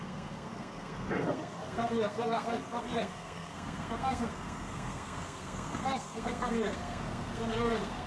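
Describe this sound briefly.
A truck-mounted crane's diesel engine running steadily.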